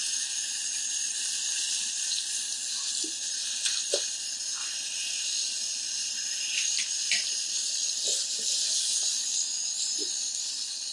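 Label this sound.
running water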